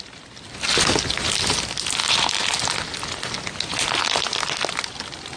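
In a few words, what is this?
slime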